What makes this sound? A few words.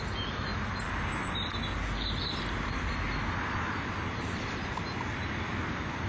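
bird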